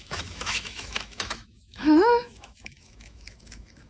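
Light rustling and crinkling as a pet hamster is picked up and handled, then one short rising vocal sound, like a questioning 'hm?', about two seconds in.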